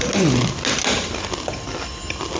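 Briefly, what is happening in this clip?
Spoons and forks clicking and scraping on plates, with chewing, as two people eat grilled pork sekuwa; the sharp clinks come at an irregular pace.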